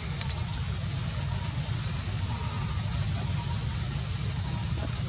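Steady outdoor ambience: a continuous, high-pitched insect drone over a low, steady rumble.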